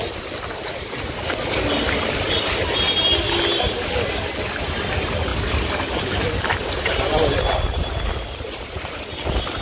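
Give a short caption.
Footsteps wading and splashing through ankle-deep floodwater on a street, with people's voices around.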